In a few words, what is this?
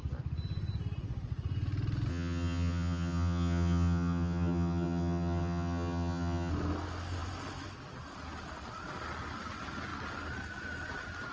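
motorcycle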